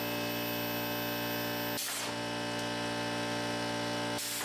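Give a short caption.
An air compressor runs steadily while a pneumatic can crusher is cycled over and over, each stroke a short burst of air, about a dozen of them at uneven intervals.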